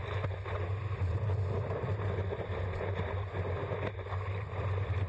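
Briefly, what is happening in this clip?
Water rushing and splashing along a stand-up paddleboard as it rides a small breaking wave, with steady low wind rumble on the microphone.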